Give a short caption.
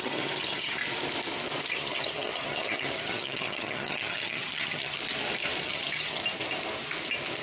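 Beer-battered fish strips deep-frying in hot oil: a steady sizzle with many small crackles and pops.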